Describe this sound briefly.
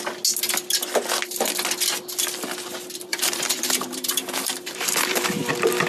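Scattered knocks, clicks and clinks of hand tools and lumber being worked at a framing job, starting with a quick metallic rattle as a pry bar works at a nailed sill board.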